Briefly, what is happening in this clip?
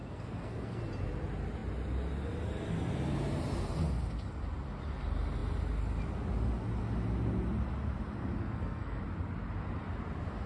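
Road traffic: cars and pickup trucks passing.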